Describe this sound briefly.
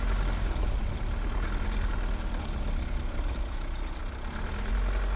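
Off-road vehicle driving slowly over riverbed gravel: a steady engine note with a strong low rumble and road noise throughout.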